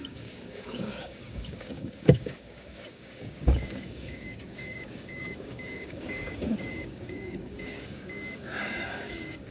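Two sharp knocks inside a car, then the car's warning chime starting up and beeping evenly at roughly three beeps a second, with light rustling of food wrappers and clothing underneath.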